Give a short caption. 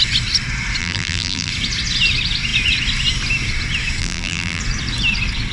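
Birds chirping throughout, over a faint steady insect buzz.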